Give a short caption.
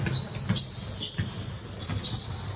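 Basketball being dribbled on a court: a series of sharp bounces.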